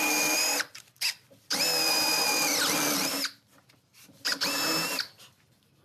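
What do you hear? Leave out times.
Electric drill boring holes into a clamped pine board: four runs of steady motor whine.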